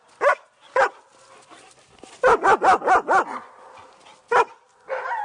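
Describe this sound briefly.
A dog barking.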